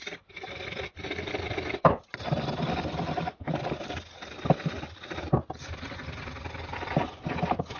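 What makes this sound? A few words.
brush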